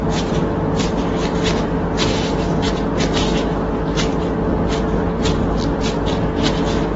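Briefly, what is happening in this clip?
Disposable plastic gloves crinkling as the hands fold and pinch a filled qatayef pancake shut: an irregular string of small crackles and rustles over a steady low hum.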